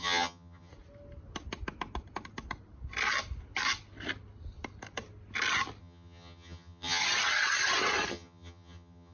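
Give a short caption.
Steel bricklaying trowel scraping and clinking on concrete blocks and wet mortar: a run of short, sharp scrapes and taps as excess mortar is cut off the joints.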